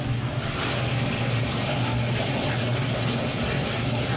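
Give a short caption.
Bathtub tap running steadily into the tub while a dog is rinsed with water poured from a plastic cup.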